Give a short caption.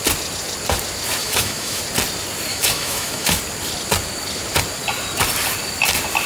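Steady hand hammering.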